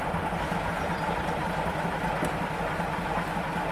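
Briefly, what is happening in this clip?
Small diesel shunting locomotive idling steadily.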